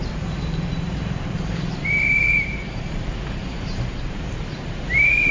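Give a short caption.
Steady low rumble of vehicle or road noise.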